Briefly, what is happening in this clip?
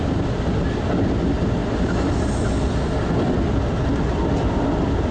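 Keikyu 2100 series electric train running at speed, heard from inside the front cab: a steady rumble of wheels on rail with a few clicks and faint whining tones that come and go.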